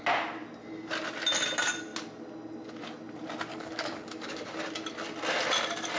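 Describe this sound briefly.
Ice cubes tipped from a foam cup into drinking glasses, rattling and clinking against the glass in several short spells.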